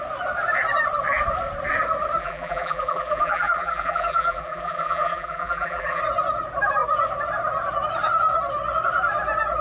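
Early-spring chorus of many frogs calling over one another, a continuous rapid chattering.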